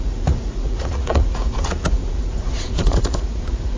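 Computer keyboard being typed on: a handful of separate keystrokes, with a quick run of several about three seconds in.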